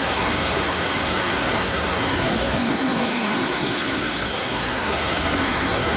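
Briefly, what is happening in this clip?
2004 Cummins ISX EGR inline-six diesel engine running on a test stand, its speed dropping away and picking up again a few times.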